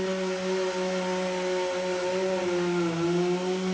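A motor droning steadily with a low hum, its pitch sagging slightly about three seconds in.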